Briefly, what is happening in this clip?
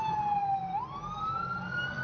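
Emergency vehicle siren in a wail pattern: each cycle rises quickly.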